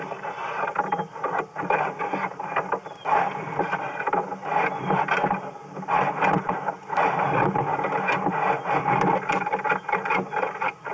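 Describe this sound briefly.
Irregular rattling, clicking and scraping as a sewer inspection camera's push cable is fed down a scaled cast iron drain line.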